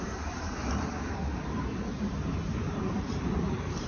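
A car engine running with a low, steady rumble.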